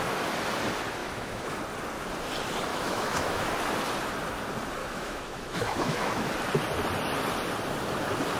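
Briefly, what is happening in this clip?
Relaxation 'black noise' sound track.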